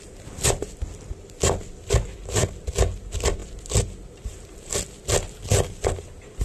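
Large kitchen knife chopping a pile of fresh green herbs, the blade knocking down through them about two times a second in an uneven rhythm.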